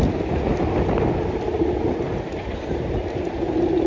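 Steady droning hum at one pitch, typical of a Balinese kite's hummer (guangan) singing in the wind, growing stronger about halfway through. Wind buffets the microphone throughout, with a strong gust at the start.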